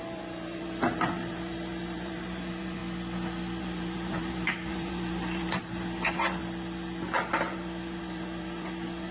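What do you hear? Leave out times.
Steady electrical hum with several short, sharp clicks and knocks as cut plastic parts are handled on the wooden bed of a CNC machine.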